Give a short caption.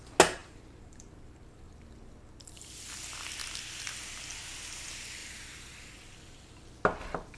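Dishes and cutlery being handled while food is set out: scattered clinks and knocks.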